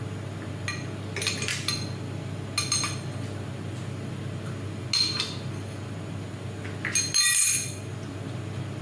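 Steel milling-machine step clamps, clamp nuts and a spanner clinking against each other and the table as the clamps are loosened and moved off a round steel workpiece: four short bunches of ringing metal clinks, the loudest about one and a half seconds in and near the end, over a steady low hum.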